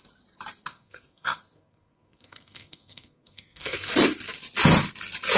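Plastic zip-top bag rustling and crinkling as ground beef is packed into it: a few faint clicks at first, then a run of louder handling noises in the second half.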